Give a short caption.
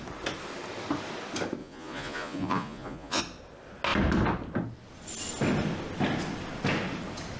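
A door being handled.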